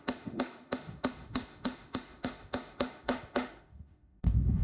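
A hammer driving U-nails (poultry-netting staples) into a wooden frame, with quick, even strikes about three a second, a dozen or so in all, stopping just before the end. Near the end, steady low background noise comes in abruptly.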